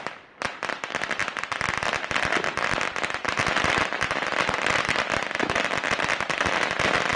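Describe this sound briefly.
Firecrackers going off in a dense, continuous rapid popping.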